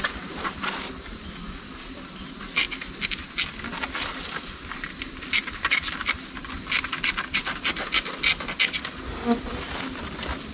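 Crickets trilling steadily in a high, even tone. A run of irregular sharp clicks and taps starts about two and a half seconds in and is thickest in the second half.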